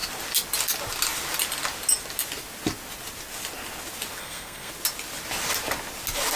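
Light irregular clicks and rustles of canvas webbing straps and their metal fittings being handled while a shoulder pad is threaded onto the suspenders.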